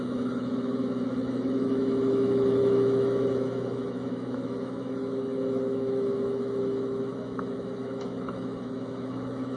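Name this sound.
forklift engine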